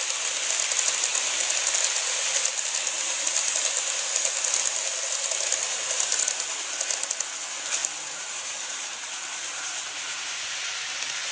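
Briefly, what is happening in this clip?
KATO N-scale model train (185 series) rolling along its track.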